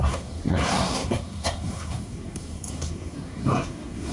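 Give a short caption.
Grey Mangalitsa pig grunting now and then while eating feed pellets off the ground, with short crunching clicks between the grunts.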